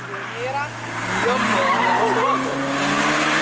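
Car drifting: tyres skidding on the asphalt while the engine runs steadily, the tyre noise building after about a second.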